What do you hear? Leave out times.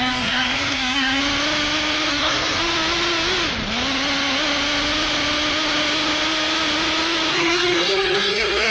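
HSP nitro RC truck's small two-stroke glow-fuel engine, recorded from on board the truck. It starts at a low idle.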